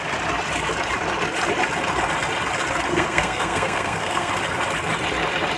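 Filter backwash water gushing steadily out of a large pipe outlet into a basin: the filter is being backwashed.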